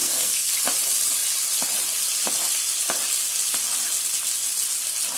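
Chopped onion, green chillies and curry leaves sizzling in hot oil in an iron kadai, a steady hiss, while a metal slotted spoon scrapes the onion off a cutting board into the pan in about six short strokes. The sizzle cuts off suddenly near the end.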